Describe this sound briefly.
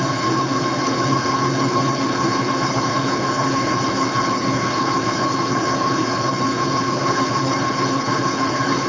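Metal lathe running steadily under power feed while a two-wheel knurling tool rolls a diamond knurl into the turning shaft: a steady mechanical hum with a high, steady whine over it.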